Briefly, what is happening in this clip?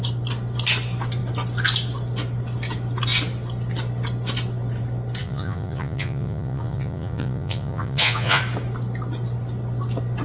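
Person chewing a mouthful of mussel meat and rice.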